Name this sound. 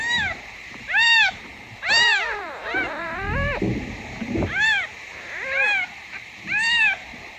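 kitten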